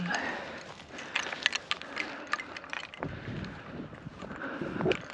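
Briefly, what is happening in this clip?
Rustling and crackling footsteps through grass while a downed goose is carried and handled, its feathers brushing, with many scattered sharp clicks.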